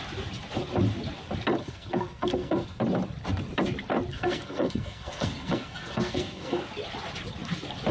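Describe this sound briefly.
Sounds of a small wooden fishing boat at sea in a chop.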